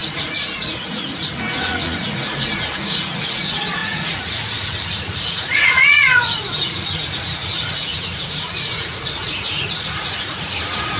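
A cat meows once, loud, rising then falling, about five and a half seconds in. Behind it is the constant high chirping of many small birds.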